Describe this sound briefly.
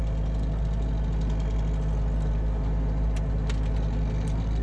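Excavator's diesel engine running steadily.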